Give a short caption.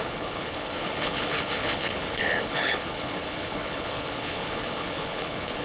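Plastic model kit parts being handled and fitted by hand: a few faint clicks and taps scattered through.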